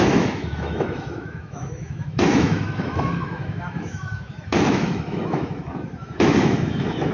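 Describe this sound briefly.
Aerial firework shells bursting overhead.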